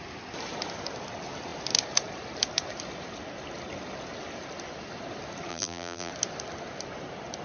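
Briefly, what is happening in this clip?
River water flowing steadily.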